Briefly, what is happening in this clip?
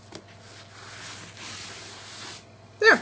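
Damp sponge rubbing over a grouted eggshell-stone miniature wall, wiping off the excess grout in several strokes.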